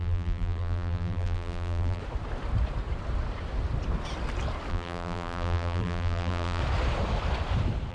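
Wind buffeting the microphone in uneven gusts, over water washing against the boulders of a rock wall; the wash grows louder for a moment about three-quarters of the way through.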